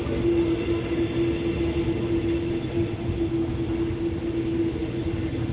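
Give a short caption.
Thai special express passenger train at a station platform: a steady mechanical drone with one held low tone, with no clear wheel clicks.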